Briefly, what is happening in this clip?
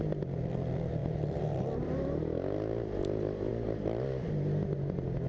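Racing lawn mower's engine running hard.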